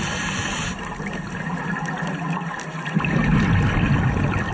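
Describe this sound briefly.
Scuba diver breathing through a regulator.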